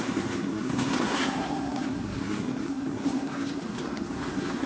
Fondamenta de la Misericordia, Venezia VE, Italy - Fondamenta de la Misericordia
Venice. Saturday morning.
Veneto, Italia, 17 September 2022, 12:00